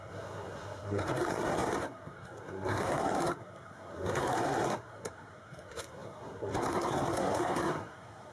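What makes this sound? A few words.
sewing machine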